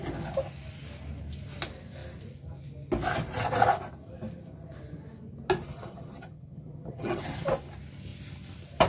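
Metal spatula scraping and stirring a thick paste of ground chana dal around a kadai in irregular rasping strokes, with a few sharp clicks of metal on the pan. The paste has been cooked until its water has dried off. A steady low hum runs underneath.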